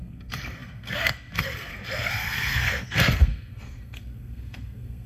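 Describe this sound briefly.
Hand screwdriver tightening the clamp screw that holds a Stihl FC95 edger's power head on the drive shaft.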